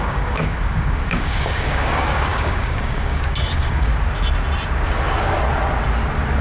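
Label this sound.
multimeter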